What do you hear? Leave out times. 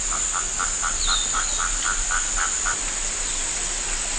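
Tropical rainforest wildlife along a river: a steady high insect drone throughout.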